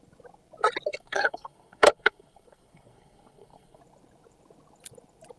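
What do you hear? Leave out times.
Hands handling paper stickers and a clear plastic storage box: scattered light clicks and taps.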